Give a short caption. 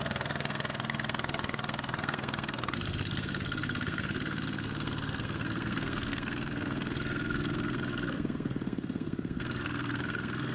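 Two-wheel walking tractor's single-cylinder diesel engine running steadily under load as it hauls a loaded trailer. Its tone shifts abruptly a few times.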